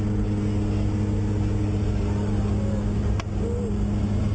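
Jump plane's engine and propellers droning steadily inside the cabin, with rushing wind noise. A sharp click about three seconds in.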